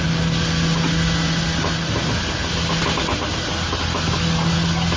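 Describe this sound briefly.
Steady background hiss with a faint low hum, and a few light knocks on a metal extension ladder as two men climb it with an air-conditioner outdoor unit.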